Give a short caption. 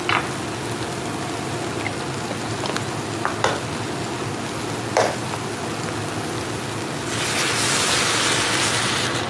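Squash and carrots sizzling steadily in a pot.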